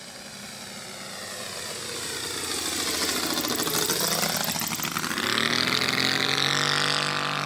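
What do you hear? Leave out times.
Saito FG-84R3 three-cylinder radial petrol engine of a 1/3-scale Piper J-3 Cub RC model making a low pass.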